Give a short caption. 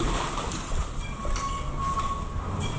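Steady rumbling handling noise with many small clicks and knocks from a body-worn action camera and gear moving, as a player walks over concrete rubble.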